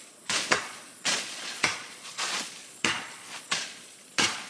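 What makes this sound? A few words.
chopping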